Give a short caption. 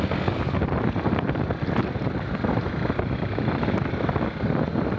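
Motorcycle engine running steadily while riding a rough gravel track, with wind buffeting the microphone.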